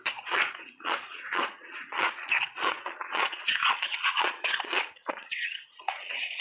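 Close-miked crunching and chewing of refrozen ice chunks coated in matcha powder, a quick irregular series of crisp crunches.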